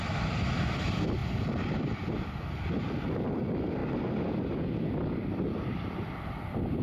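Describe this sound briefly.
Airbus A320-214 jet engines (CFM56) running as the airliner moves on the ground.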